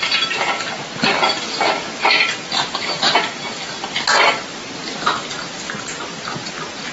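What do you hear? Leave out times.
Miniature schnauzer puppy eating from a stainless steel bowl.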